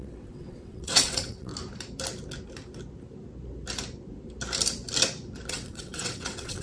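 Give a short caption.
Light, scattered clicks and taps of makeup containers being handled while searching for an eyeshadow.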